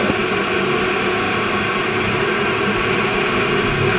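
Steady low hiss with a faint hum, the background noise of the audio feed; no engine sound comes through.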